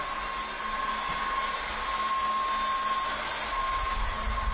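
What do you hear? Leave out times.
Zero electric motorcycle charging: a steady high-pitched whine over an even fan-like rush and low hum.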